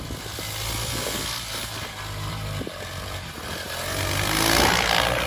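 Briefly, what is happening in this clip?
Four-wheeler ATV engine running hard and revving as it spins donuts in snow.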